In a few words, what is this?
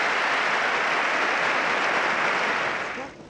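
crowd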